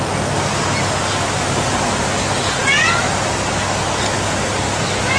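Two short, high whining animal calls, one about two and a half seconds in and one near the end, each sliding in pitch, over a steady background hiss.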